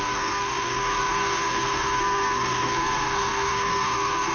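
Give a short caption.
Benchtop ultrasonic cleaner switching on and running, with two stainless-steel containers standing in its water bath.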